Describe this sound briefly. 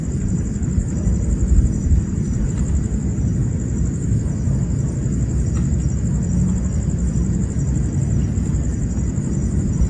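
A steady, high-pitched night chorus of crickets and other insects, over a low rumble.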